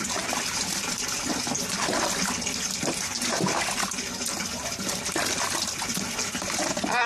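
Water sloshing and splashing in a plastic bucket as a cat is bathed by hand. About six and a half seconds in there is a short, wavering meow from the cat.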